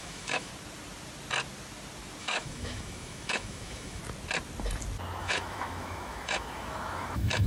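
A clock ticking steadily, one tick a second, over faint room noise.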